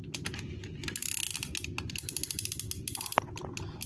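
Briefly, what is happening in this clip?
A die-cast toy school bus handled and pushed across a wooden surface: scattered clicks and rattles from its wheels and metal body, over a steady low hum.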